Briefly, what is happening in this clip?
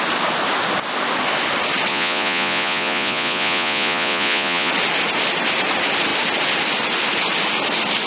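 Heavy rain in a steady, loud downpour, hissing on roofs and leaves.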